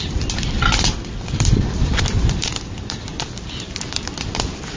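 Open wood fire under a spit crackling, with irregular sharp pops over a low rumble of burning.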